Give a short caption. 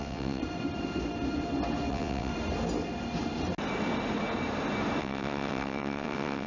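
ICE 3 high-speed train (class 403) rolling slowly past, its wheels rumbling and clicking over the rails with a steady whine at several pitches.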